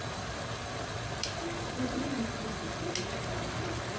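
Two sharp clinks about a second and a half apart, as serving tongs and a fork knock against a porcelain plate while spaghetti is dished up from a frying pan, over a steady low hiss.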